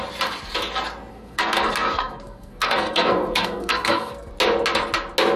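A metal stirring utensil clanking and scraping against a steel pot as honey is mixed into a thick paste. Repeated clusters of ringing knocks come roughly every second.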